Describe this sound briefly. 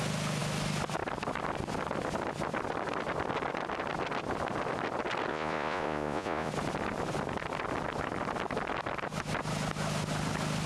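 Towing motorboat's engine running steadily at speed, its low drone coming through in stretches under heavy wind buffeting on the microphone and the rush of water.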